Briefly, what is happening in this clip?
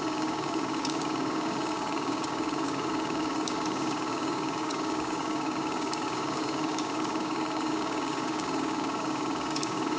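Film projector running steadily: a constant mechanical hum with faint, scattered clicks.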